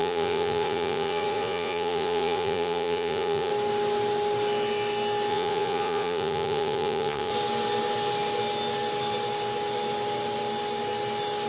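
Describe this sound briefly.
Table saw running with a steady whine as it rips wooden boards lengthwise, the blade cutting through the wood.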